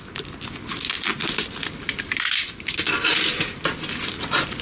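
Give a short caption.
Clear plastic shrink wrap being torn and peeled off a boxed disc set by hand.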